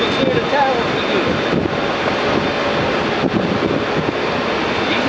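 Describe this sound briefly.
A boat's engine running steadily, with indistinct voices over it.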